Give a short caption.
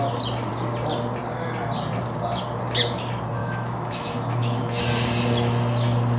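Sparrows chirping at a garden feeder.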